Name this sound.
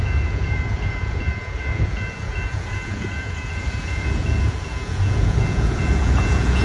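crossing bell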